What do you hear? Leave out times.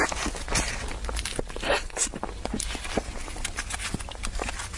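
Close-miked chewing and lip-smacking on soft, sticky peach-shaped mochi: a continuous run of wet clicks and smacks with a few louder clusters, mixed with crinkling of the clear plastic film wrapped around the mochi.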